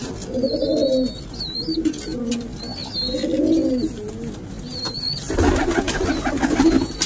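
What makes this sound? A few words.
pigeon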